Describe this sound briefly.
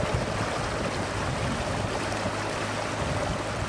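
Pumped water gushing out of a pipe into a concrete tank.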